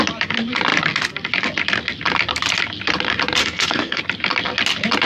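Glass marbles rolling down a wooden zigzag marble run, clacking against the wooden channel walls at each turn and against one another in rapid, irregular clicks.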